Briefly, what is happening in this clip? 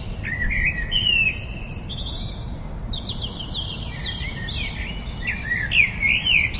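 Garden songbirds singing and chirping, with quick trills and short rising and falling notes overlapping throughout, over a faint low background rumble.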